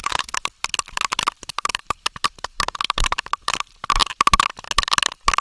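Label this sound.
rain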